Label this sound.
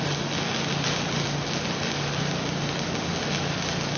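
welding arc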